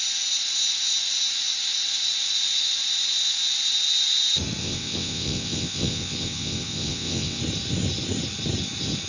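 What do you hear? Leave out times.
Electric angle grinder running with an abrasive disc pressed against a rusty steel blade: a steady motor whine under a sharp grinding hiss as the rust is ground off to bare metal.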